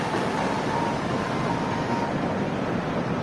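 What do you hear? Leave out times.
Sea surf washing onto a sandy beach.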